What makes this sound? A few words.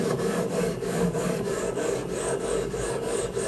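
sharpening stone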